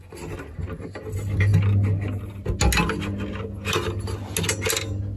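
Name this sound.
electronic equipment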